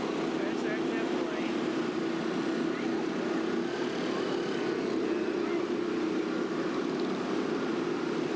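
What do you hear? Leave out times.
A steady, even drone of running machinery, like a vehicle, with faint voices now and then.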